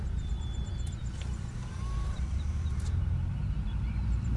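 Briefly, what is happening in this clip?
A vehicle engine idling, a steady low rumble.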